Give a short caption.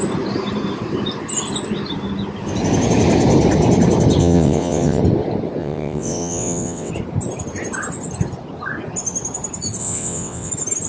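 Songbirds chirping and calling in many short, high notes over a soft background hiss.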